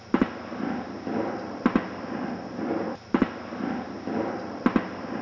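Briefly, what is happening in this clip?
Layered soundtrack of several overlapping video loops.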